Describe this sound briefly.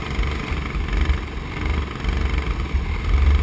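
Racing kart engine running at race speed, its pitch rising and falling with the throttle through the corners, heard from the onboard camera with heavy wind buffeting on the microphone.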